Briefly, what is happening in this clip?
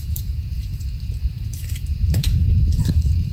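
Toy poodle chewing a hard dried pig skin chew: faint, irregular clicks and crunches of teeth on the chew, over a steady low rumble.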